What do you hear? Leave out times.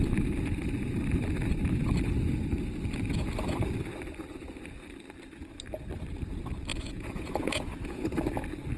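Mountain bike ridden along a snowy forest trail: a steady low rumble of wind on the microphone, mixed with the tyres and rattling bike.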